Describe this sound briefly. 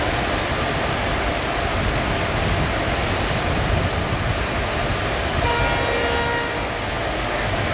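WDM-3A diesel locomotive's ALCO turbocharged V16 engine running under load as it pulls a passenger train away from a standstill, with steady rumble and rail noise.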